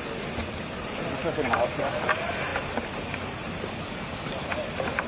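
A dense chorus of cicadas: a high, steady, even hiss that holds without a break.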